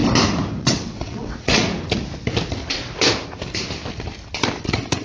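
Sporadic paintball marker fire: a handful of sharp pops at irregular intervals, the loudest about three seconds in.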